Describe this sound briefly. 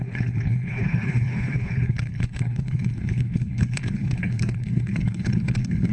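Mountain bike ridden fast over a rough grass and dirt trail, heard through a GoPro action camera: a steady loud rumble of wind on the microphone and tyres on the ground, with constant small rattles and clicks from the bike.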